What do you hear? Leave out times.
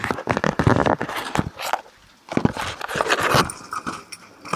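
Close handling noise from the recording device being picked up and moved: irregular knocks, scrapes and rustles right at the microphone.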